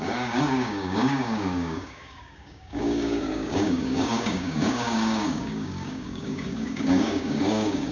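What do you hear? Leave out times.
A person imitating a chainsaw with his voice: a buzzing drone whose pitch swoops up and down like a revving engine, in about five long stretches with short pauses for breath between them.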